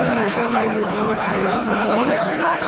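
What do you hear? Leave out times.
Many members of parliament talking over one another at once in the chamber, a steady din of overlapping voices with no single speaker clear. It is the noise of members protesting and interrupting the proceedings.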